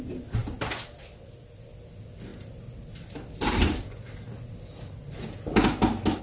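A few short knocks and clicks of knives and small tools being handled and set down on a workbench, in three clusters: near the start, about three and a half seconds in, and around five and a half seconds in.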